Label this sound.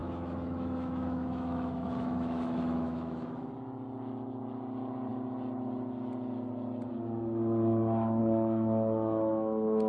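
propeller aircraft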